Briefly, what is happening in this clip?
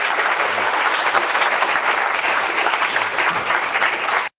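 Audience applauding.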